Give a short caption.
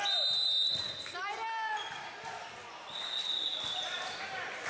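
Volleyball being played in an echoing gymnasium: the ball being struck and hitting the floor, sneakers squeaking on the hardwood court, and players and spectators calling and chatting. Short high squeaks come several times.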